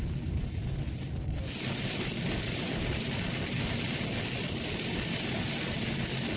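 Heavy rain pelting the car's windshield and roof, heard from inside the moving car, with low engine and road rumble underneath. The hiss of the rain jumps suddenly louder about one and a half seconds in and stays that way.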